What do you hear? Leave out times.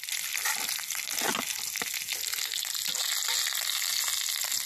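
Meat frying in a cast iron skillet over a wood fire: a steady sizzle thick with small crackles and spits.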